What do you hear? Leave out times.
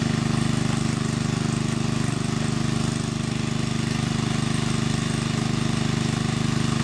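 Small petrol-engine water pump running steadily at work, with the rattle of its engine and the splash of the water jet from its outlet.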